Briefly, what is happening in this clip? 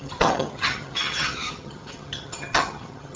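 Metal chopsticks and spoons clinking and scraping against ceramic bowls and plates at a meal: scattered sharp clicks and short ringing chinks.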